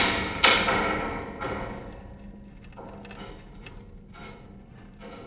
Water tower lightning rod, Polesie, Łódź, Poland - Water tower lightning rod, Polesie, ?ód?, Poland
contact mic recording made during a sound workshop in Lodz. organized by the Museum Sztuki of Lodz.
4 April